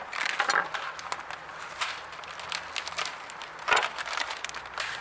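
Plastic packaging of hazelnut brittle being picked up and handled, with scattered crackling clicks and one sharp knock about four seconds in.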